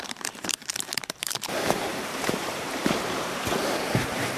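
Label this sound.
stream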